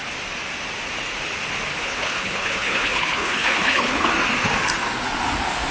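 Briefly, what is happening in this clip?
Stream water rushing over rocks below a footbridge: a steady rush that grows gradually louder.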